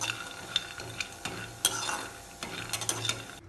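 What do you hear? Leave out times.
Raw peanuts pouring into a steel kadai, rattling and clicking against the metal, which rings.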